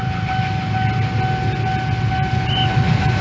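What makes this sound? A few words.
train horn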